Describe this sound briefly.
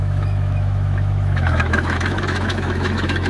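Diesel engine of a Komatsu D20P bulldozer running steadily at work, its note shifting several times as the load changes.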